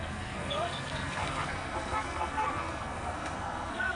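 Roadside sound of a cycle race passing: a steady rushing noise with short bird chirps early on, and a louder pitched sound in the middle that rises and falls for about a second.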